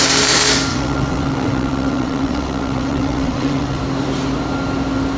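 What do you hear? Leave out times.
Electric welding arc on a steel axle housing.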